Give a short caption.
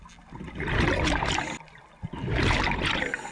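A diver breathing through a regulator underwater.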